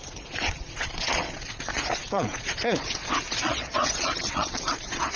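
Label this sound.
footsteps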